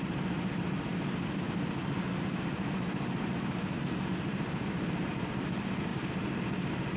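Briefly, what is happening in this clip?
Go-kart engine running continuously, heard from on board the kart as it laps.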